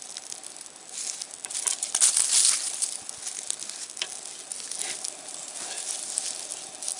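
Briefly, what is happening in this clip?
Small tinder fire of inner bark and dry leaves crackling while dry birch bark and kindling are laid onto it, the bark crinkling and rustling in bursts that come and go.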